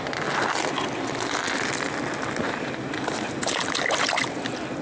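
Irregular crunching and crackling of ice chips and slush beside an ice-fishing hole, in clusters of short crunches with brief pauses between.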